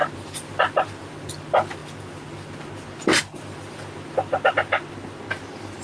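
Light clicks and taps of paper craft pieces being handled on a craft table, with one sharp, louder knock about three seconds in and a quick run of small ticks about a second later.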